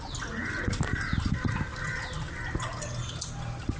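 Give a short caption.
Aquarium water dripping and lightly splashing as an oscar fish strikes at food held at the surface.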